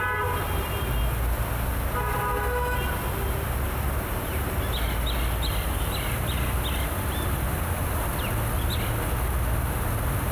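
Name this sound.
car horn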